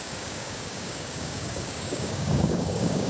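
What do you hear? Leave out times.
Choppy sea waves washing over a rocky shore and sandy shallows, with wind buffeting the microphone.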